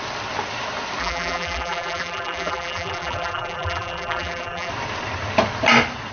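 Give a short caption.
Low, steady hiss from a pot of cucumber pieces cooking on a gas stove.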